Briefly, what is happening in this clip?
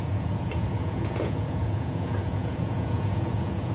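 Beaten egg and tofu frying in a stainless steel wok on a gas stove, over a steady low hum, with a few sharp clicks and scrapes of a metal spatula against the wok.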